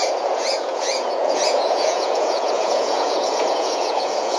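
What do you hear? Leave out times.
Outdoor ambience.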